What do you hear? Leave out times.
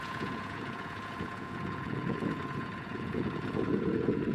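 Two-wheel walking tractors' single-cylinder diesel engines running steadily under load as they pull trailers loaded with rice sacks, with a fast, even chugging pulse.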